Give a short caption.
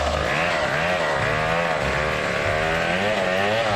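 Two-stroke chainsaw engine running.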